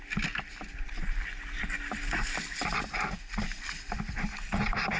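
Footsteps swishing through tall grass: irregular brushing and rustling strokes close to the microphone, over a steady low rumble.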